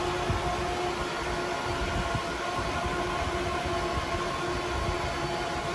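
Cooling fans of running HPE ProLiant DL580 Gen9 servers: a steady rush of air noise with several steady whining tones over it.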